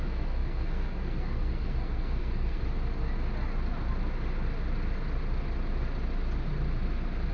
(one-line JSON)
{"title": "Su'ao Township, Yilan County - In front of the convenience store", "date": "2014-07-28 13:34:00", "description": "In front of the convenience store, At the roadside, Traffic Sound, Hot weather", "latitude": "24.60", "longitude": "121.83", "altitude": "16", "timezone": "Asia/Taipei"}